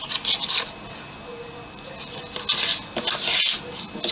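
Photo cards and paper album inserts being handled, rustling and scraping in short bursts, with a louder stretch about two and a half seconds in.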